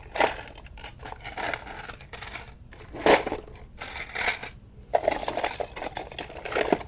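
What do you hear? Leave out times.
A hand rummaging through a bin of loose spare model-locomotive parts: small plastic and metal pieces clattering and clinking against each other in irregular bursts.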